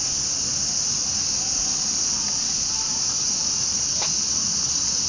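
Cicadas chirring in a steady, unbroken high-pitched drone.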